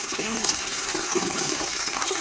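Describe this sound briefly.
Water rushing and splashing: a steady hiss of moving water with many small splashes and drips.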